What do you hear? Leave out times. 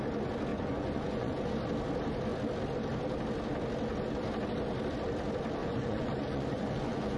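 Steady drone of a tractor running while it pulls a fertilizer spreader buggy across the field, with no changes or sudden sounds.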